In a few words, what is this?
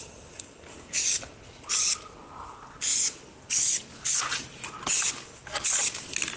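spray paint can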